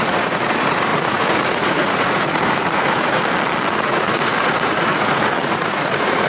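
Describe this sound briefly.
Heavy rain falling steadily, an even hiss of downpour that does not let up.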